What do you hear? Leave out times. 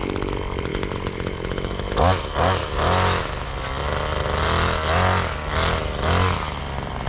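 Brush cutter's small engine running.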